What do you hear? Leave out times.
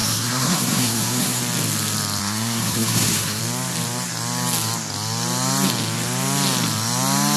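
String trimmer (whipper snipper) cutting long grass.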